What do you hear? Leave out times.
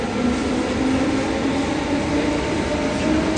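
Inside an Sgmm sprinter electric train pulling out of a station.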